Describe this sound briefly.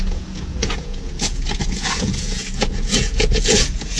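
A cardboard shipping box being handled and opened by hand: irregular scraping, rustling and tapping of the cardboard.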